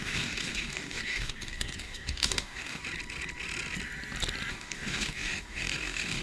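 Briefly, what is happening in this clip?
The small geared DC drive motors of a line-following robot whirring steadily as it drives, with a faint high whine and irregular clicks and crackles from the wheels running over taped paper sheets.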